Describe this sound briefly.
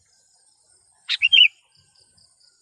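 Sooty-headed bulbul (kutilang) calling.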